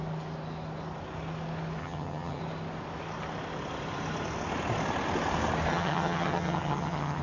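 A white van driving past close by on a cobbled street, its engine and tyre noise growing louder to a peak about five to six seconds in, then easing off.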